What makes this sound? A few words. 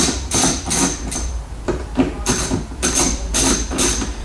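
ratchet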